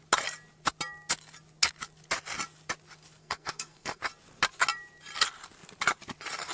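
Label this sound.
clinking objects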